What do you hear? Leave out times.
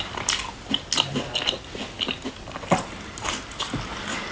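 Close-miked biting and chewing of a thin, large round biscuit, with irregular crunchy clicks and mouth sounds throughout.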